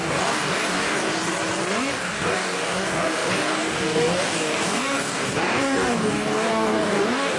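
Several race snowmobiles' two-stroke engines revving up and down as the sleds accelerate and back off over the moguls and jumps. Several pitches rise and fall at once and cross each other, the revving sharpest about five and a half seconds in.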